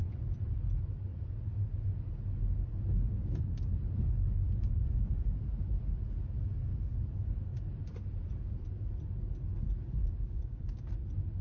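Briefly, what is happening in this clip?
Car driving on wet city streets in the rain.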